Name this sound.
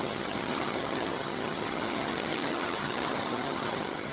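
storm wind and rain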